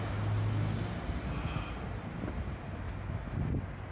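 Street traffic ambience: a motor vehicle's low hum is loudest in the first second or two, then eases. Wind buffets the phone's microphone in two short gusts near the end, the second the loudest moment.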